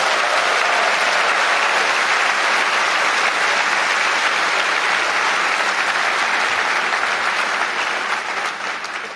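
Large audience applauding, a steady dense clapping that tapers off near the end.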